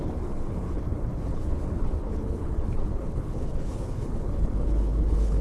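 Steady low engine and road rumble inside the cabin of a Jeep Renegade with the 1.0-litre, 120 hp petrol engine, driving uphill. The low rumble grows heavier near the end.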